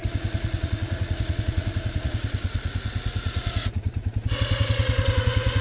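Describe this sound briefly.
Polaris Sportsman 570 ATV's single-cylinder engine idling with a steady, rapid pulsing.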